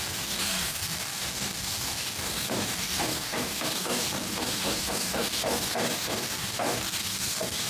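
A thin metal rod tapping and scraping against the pool-enclosure screen and its frame, in a run of light taps about three a second for several seconds midway, over a steady hiss.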